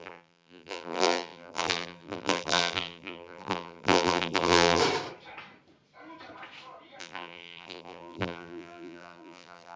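Kitchenware being handled: a run of knocks and clatters of dishes and pans, the loudest a rasping scrape lasting over a second about halfway through.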